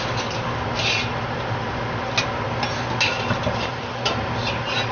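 Kitchen stove-side sound: a steady low hum with a few scattered light clicks and pops from a pot of mutton and potato masala cooking.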